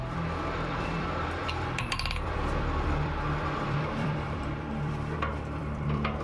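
Steady hum and rush of a lit blacksmith's forge. About two seconds in comes a quick cluster of light metallic clinks, with a couple of single ticks later: hand tools touching the steel anvil.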